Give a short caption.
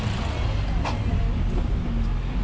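Engine of a moving road vehicle running at low speed through city traffic, heard from on board as a steady low hum over road and traffic noise.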